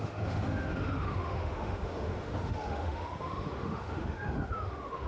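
Emergency vehicle siren wailing, its pitch rising and falling slowly about once every three seconds, over a steady hiss of rain and wind.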